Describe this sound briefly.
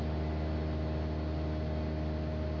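A single-engine light aircraft's piston engine and propeller drone steadily in cruise, heard loud inside the cabin.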